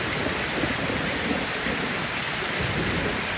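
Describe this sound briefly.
Steady rain.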